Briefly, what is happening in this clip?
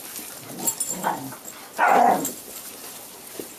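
Six-week-old puppies playing.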